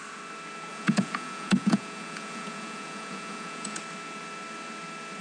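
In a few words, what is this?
keyboard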